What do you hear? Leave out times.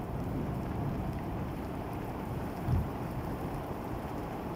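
Heavy rain falling steadily on a concrete rooftop.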